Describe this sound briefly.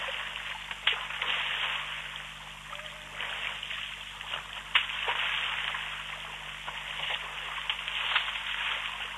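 African elephants wading and drinking in a waterhole: uneven splashing and trickling of water that swells and fades, with occasional sharper splashes. A faint steady hum lies underneath.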